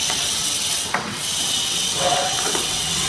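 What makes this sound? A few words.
plastic trays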